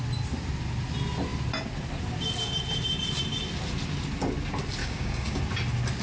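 A few sharp knocks of a butcher's knife on a wooden chopping block as mutton is cut, spaced a second or more apart, the first the loudest, over a steady low rumble.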